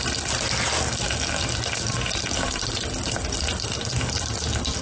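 Hot oil sizzling in a clay pot as mustard seeds, cumin, fenugreek and slit green and dried red chillies fry for a tempering: a steady hiss full of small crackles and pops.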